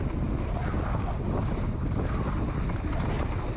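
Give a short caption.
Wind buffeting the microphone over the rumble and rattle of a mountain bike's tyres and frame on a loose, rocky trail at speed.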